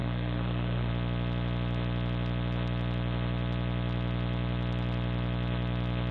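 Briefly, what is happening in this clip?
Steady electrical hum: a low, buzzy tone with many overtones that does not change at all.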